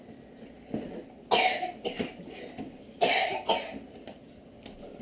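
A person coughing twice, two short harsh coughs about a second and a half apart.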